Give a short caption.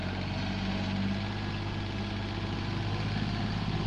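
Compact John Deere tractor engine running steadily at low speed while the tractor drives slowly.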